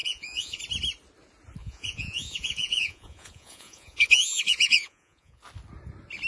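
A bird singing four short warbling phrases, each about a second long, with low rustling and knocks of movement through brush underneath.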